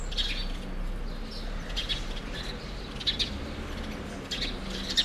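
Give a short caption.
Small songbirds chirping in the bare trees: many short, high chirps in quick succession, with a few higher notes now and then.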